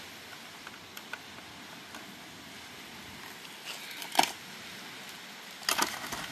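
Cooking gear being handled: a few sharp clicks and knocks, the loudest about halfway through and a small cluster near the end, over a steady background hiss.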